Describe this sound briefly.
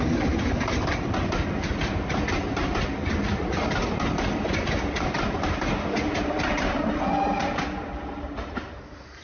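Steam-hauled passenger train passing close by.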